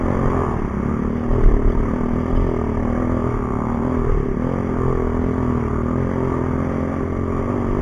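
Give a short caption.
Dirt bike engine running off-road, its revs rising and falling.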